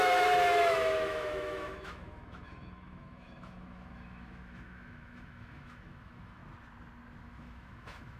TRNSteam Polson 2 Steam Train Leaving Station TK SASSMKH8020
The Polson #2 steam engine built in 1912 pulls out of the station pulling some passenger cars behind it. The whistle is quite loud and it blows a few times as it crosses a couple of roads as it moves into the distance. Crossing bells and urban traffic can be heard as well as people watching the train.
Microphones: Sennheiser MKH 8020 in SASS
Recorder: Zaxcom Maxx